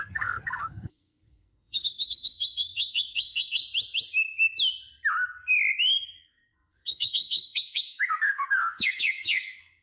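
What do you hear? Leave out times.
White-rumped shama singing a run of loud phrases, each a fast rattling trill that slides downward in pitch, with short pauses between them.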